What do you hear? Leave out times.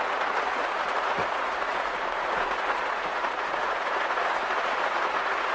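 Heavy rain falling steadily on a yacht's deck and the harbour water around it.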